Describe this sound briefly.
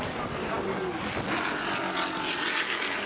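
Several historic racing cars passing on the circuit, their engines revving up and falling away through gear changes, with the pitches of different cars overlapping.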